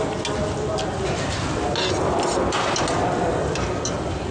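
Metal fork and spoon clinking and scraping against a stainless steel food tray in irregular sharp clicks while eating, over a steady background murmur.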